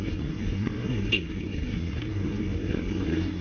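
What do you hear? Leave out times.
Several sport motorcycles riding together, heard from on board one of them: a steady, loud low engine drone, with engine notes rising and falling now and then.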